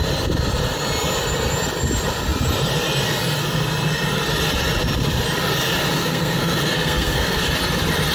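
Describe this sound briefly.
Airbus H145 D3 rescue helicopter's twin turboshaft engines running on the ground, a turbine whine with several tones rising in pitch as the engines spool up. The sound grows slowly louder.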